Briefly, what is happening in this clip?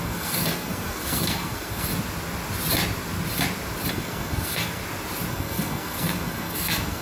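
A kitchen knife scraping the skin off a snake gourd.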